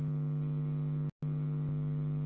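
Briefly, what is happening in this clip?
Steady electrical hum, a stack of even tones strongest low down, picked up in the audio of a nest-box camera.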